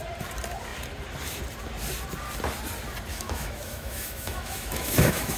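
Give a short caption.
Phone being handled against a metal wire shopping cart.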